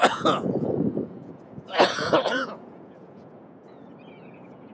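A person coughing hard twice, two harsh hacking bursts about two seconds apart. Faint high bird calls follow in the second half.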